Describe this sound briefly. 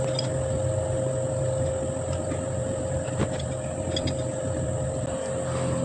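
An electric motor running steadily: a constant hum with a high whine, with a few light clicks.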